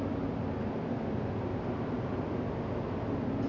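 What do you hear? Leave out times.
Steady drone of barn ventilation equipment running: a constant rushing noise with a low hum.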